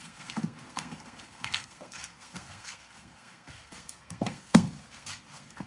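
Hands patting, pressing and handling flatbread dough on a wooden table: irregular soft pats and knocks, with one louder low thump about four and a half seconds in.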